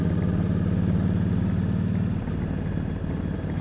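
Motorcycle engine running at road speed with wind noise, picked up by a camera on the chin of a full-face helmet. The engine note softens slightly about two and a half seconds in.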